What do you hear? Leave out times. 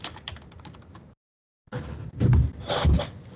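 Computer keyboard typing, heard through a video-call microphone: quick runs of light key clicks with short pauses between them.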